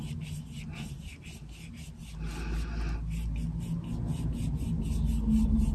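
Paintbrush stroking watered-down acrylic leather paint onto vinyl: faint, repeated brushing strokes. A low rumble joins about two seconds in.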